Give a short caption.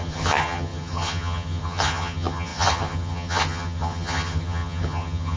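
Chef's knife chopping bell pepper on a wooden cutting board.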